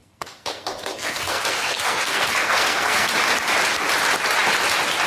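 Audience applause: a few scattered claps about half a second in, building within about two seconds into steady applause from the whole room.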